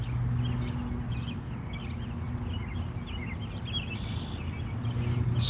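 Small birds chirping in quick, scattered bursts over a low steady hum and outdoor rumble.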